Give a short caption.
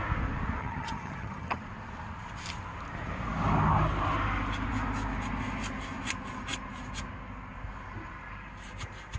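Spade being pushed and levered into hard, compacted soil, with scraping and a few sharp clicks of the blade.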